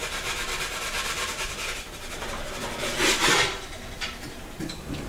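Wooden pizza peel scraping against the pizza stone as a pizza is slid off it, with a louder, quick scrape about three seconds in as the peel is pulled back out.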